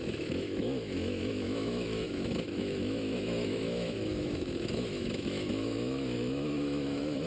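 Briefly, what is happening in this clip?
Enduro dirt bike engine running under riding load, its pitch climbing and falling again and again as the throttle is worked.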